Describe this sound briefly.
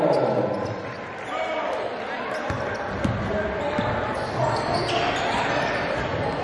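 Live basketball game sound in a gymnasium: a ball dribbling, players' and spectators' voices echoing in the hall.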